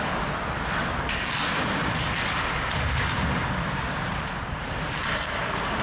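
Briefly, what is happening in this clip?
Ice hockey play: a steady hiss of skates scraping the ice, broken by a few thuds.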